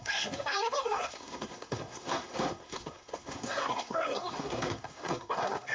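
Cardboard boxes being shifted and set down, with a run of knocks and scuffs. Twice a high, wavering, wordless squeal of a voice is heard: once near the start and again about four seconds in.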